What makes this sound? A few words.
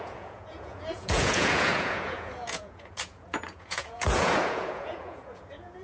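rifle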